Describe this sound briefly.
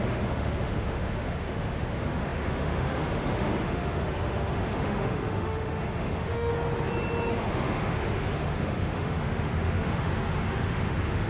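Road traffic of diesel semi trucks and cars at a busy intersection.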